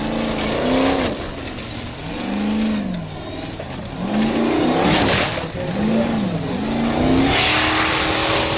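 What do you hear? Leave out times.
Formula Offroad buggy's engine revving hard up and down over and over as it claws across loose gravel. Bursts of hissing spray come from gravel and dirt thrown by the spinning tyres.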